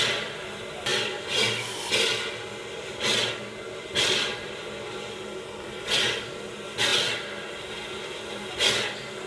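Steam exhaust puffs from a standing steam locomotive and steam wrecking crane: about ten short chuffs at uneven intervals over a steady background noise.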